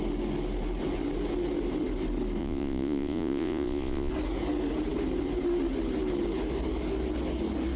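Steady, dense low droning rumble with a slowly wavering hum in it, presented as the sound of planet Earth: a space sonification rather than a recorded acoustic sound. It cuts off abruptly at the end.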